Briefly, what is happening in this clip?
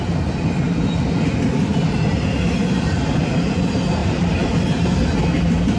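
Double-stack intermodal well cars of a freight train rolling past, a steady rumble and clatter of wheels on the rails.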